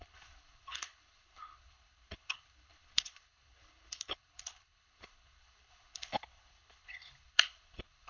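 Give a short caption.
Computer mouse clicks, a dozen or so sharp single clicks at irregular intervals over a faint room hiss.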